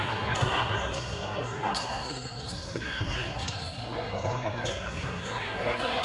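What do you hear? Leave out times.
Basketball bouncing and dribbling on a wooden gym floor, with players' voices calling out through the echo of a large sports hall.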